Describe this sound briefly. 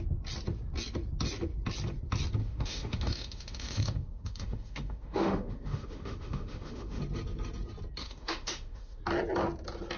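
Socket ratchet on a long extension clicking in quick runs as a 10 mm bolt on a turbocharger's actuator bracket is backed out, with a few louder knocks of metal tools.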